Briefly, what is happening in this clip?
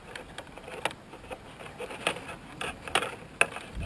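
Dry rustling and scratchy clicks of an adult Cape Rockjumper moving about its grass-lined nest among rocks.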